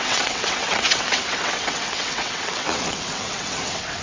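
Garden hose spraying water that patters down on grass and a person like falling rain, as a steady hiss. A brief voice sounds about four seconds in.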